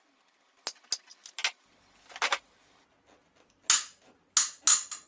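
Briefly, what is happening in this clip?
Metal hand tools clinking and jangling as a socket wrench with an extension is fitted to and worked on the cylinder head nuts of a Honda CBR250R engine.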